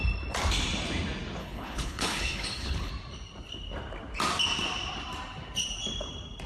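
Doubles badminton rally on a wooden court: about five sharp racket strikes on the shuttlecock, with sneakers squeaking and feet thudding on the floor between shots.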